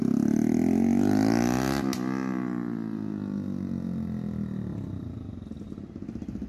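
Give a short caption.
Yamaha MT-15's single-cylinder engine running through an aftermarket SC-Project exhaust as the bike is ridden past.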